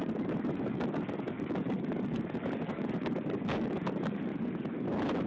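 Wind buffeting the microphone on a boat at sea: a loud, steady low rumble broken by many short knocks and cracks.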